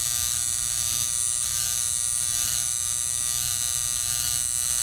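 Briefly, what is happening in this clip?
Electric hair trimmer buzzing steadily as its blade works along the forehead hairline, doing the line-up.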